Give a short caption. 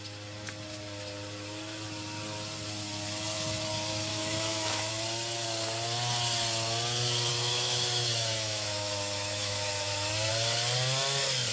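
Small engine of a motorized backpack sprayer running at high revs while spraying pesticide on bitter gourd vines.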